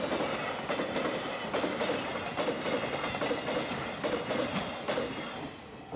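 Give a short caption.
Container freight trains passing at speed, their wheels clattering rapidly over the rail joints.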